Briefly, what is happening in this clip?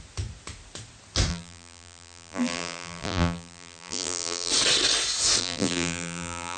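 Percussion made by a person with mouth and hands.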